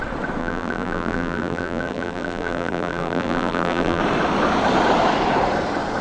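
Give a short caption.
A car passing slowly over a snow-covered street with a steady hiss of tyres.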